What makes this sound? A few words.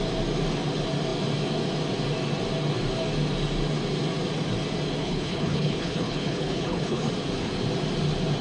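machine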